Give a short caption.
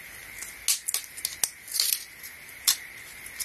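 Plastic reels of LED light strip being handled: irregular sharp clicks and crackles as the reels knock together, the tape tab is peeled off and the strip is unwound from the reel.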